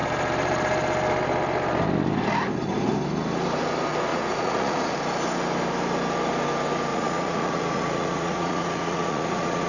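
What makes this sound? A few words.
sawmill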